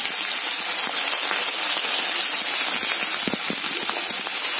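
Chopped raw-banana peel, onion and garlic frying in hot coconut oil in an aluminium wok: a steady sizzle with a few faint ticks a little past the middle.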